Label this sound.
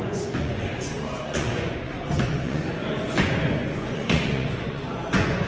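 football kick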